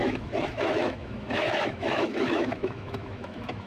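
Cotton Ankara fabric rubbed and handled at a sewing machine: about five irregular rasping swishes.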